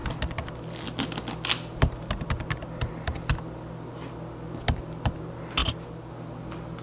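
Kitchen knife chopping mushrooms on a bamboo cutting board: a fast run of light taps on the wood, then two single knocks a few seconds later.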